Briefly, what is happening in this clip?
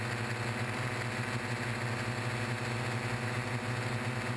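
Six electric motors and propellers of a Y6 coaxial multirotor droning steadily, heard close from right on the frame. The pitch wavers slightly as the throttle changes.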